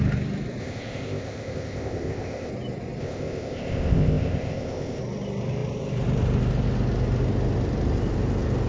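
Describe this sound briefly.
Outdoor wind buffeting the microphone in gusts, a low rumble that drops away and comes back several times.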